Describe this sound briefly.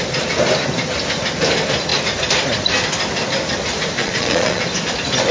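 A steady hiss with light crackling throughout, and faint voices of onlookers now and then.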